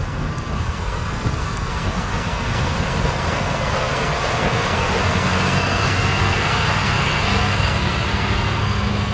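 Plow truck pushing heavy, wet snow with its angled blade as it drives past close by: the engine runs steadily under load over the rushing scrape of blade and snow on pavement. The sound grows louder in the second half as the truck nears.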